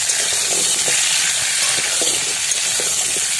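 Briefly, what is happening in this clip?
Potato chunks frying in hot oil in a dark iron kadai.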